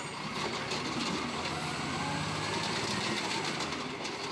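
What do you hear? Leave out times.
Automated side-loader garbage truck working its hydraulic lifting arm: the Peterbilt's engine revs up and down to drive the hydraulics, with a whine that rises and falls, while the arm lifts, shakes and sets down a wheeled cart with repeated knocks and clanks.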